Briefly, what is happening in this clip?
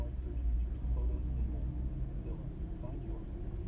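1959 Chevrolet Bel Air engine and road noise heard from inside the cabin while driving slowly: a steady low rumble throughout.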